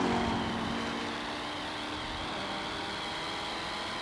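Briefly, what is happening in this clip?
Sports-car engines at full throttle on a racetrack. Their pitch climbs through each gear and drops at each shift or lift.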